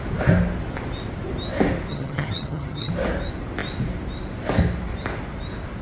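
Dull thuds of trainers stepping onto a wooden plyo box and down to a concrete floor, a step about every second and a half during weighted step-ups, with a small bird chirping steadily through most of it.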